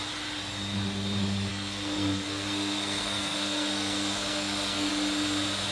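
Dust extractor and electric floor sanders running steadily, a constant hum with a thin high whine over it, the hum's pitch shifting slightly a few times.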